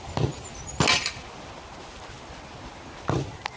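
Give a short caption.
A football being kicked on a grass lawn: sharp thuds.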